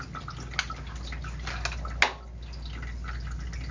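Water dripping and pattering off a freshly rinsed, soaked dog into a grooming tub: scattered irregular drips, with a sharper knock about two seconds in. A steady low bass hum runs underneath.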